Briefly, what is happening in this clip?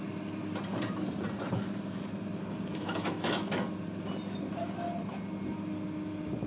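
Cat 318CL hydraulic excavator's diesel engine running steadily as it digs.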